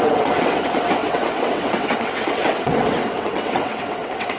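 A train running past, its wheels clicking over the rail joints, fading as it moves away, with one sharper knock about three seconds in.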